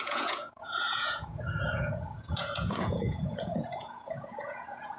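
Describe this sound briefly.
Scattered metallic clicks and clinks of hands and a tool working fuel-line fittings on a diesel engine's fuel filter head.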